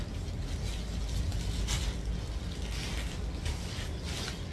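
Cloth rustling in short strokes as garments are handled, over a steady low background hum.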